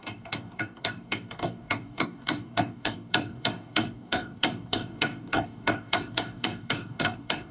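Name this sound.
hammer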